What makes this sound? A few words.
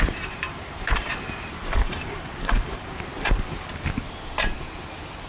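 spade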